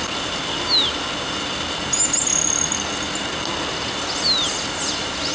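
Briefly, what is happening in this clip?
Birds calling faintly.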